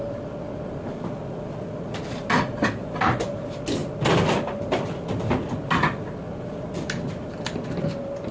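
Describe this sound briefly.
Metal clicks and knocks of hand tools and small parts being worked on a 24-volt alternator held in a bench vise.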